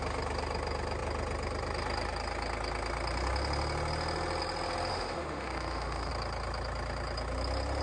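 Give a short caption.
Detroit Diesel 6V92 two-stroke V6 in an MCI MC9 bus running just after a cold start, its speed picking up and dropping back a few times.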